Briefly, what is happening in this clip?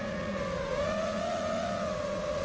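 Whine of a 5-inch racing quadcopter's four Lumenier 2206 2300KV brushless motors spinning 5x4.5x3 bullnose props in fast low flight.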